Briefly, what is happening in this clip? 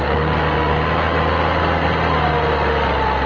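Kubota M-series tractor's diesel engine running steadily under heavy load while pulling a mounted plough.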